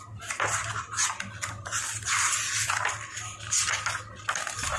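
Pages of a paperback book being flipped through by hand: paper rustling and flapping, with several sharp flicks as pages snap over. A faint steady low hum runs underneath.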